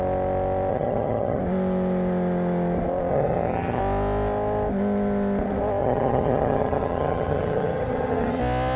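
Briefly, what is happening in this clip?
Honda CBR1000RR SP1's inline-four engine through a Racefit Growler X exhaust, ridden hard.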